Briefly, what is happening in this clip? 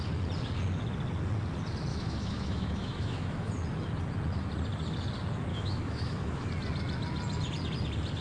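Birds chirping and calling, with short rising and falling chirps scattered through, over a loud, steady hiss-like noise.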